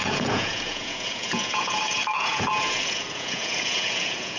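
Steel engine parts and a cylinder liner puller being handled on a workbench: a few metal knocks and clinks, with a brief metallic ring near the middle.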